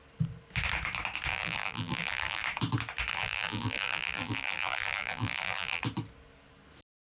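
Fast typing on a NuPhy Halo75 V2 mechanical keyboard with NuPhy Lemon 55gf tactile switches, factory-lubed with POM stems: a dense run of keystroke clacks with deeper thuds mixed in. The typing starts about half a second in and stops about six seconds in.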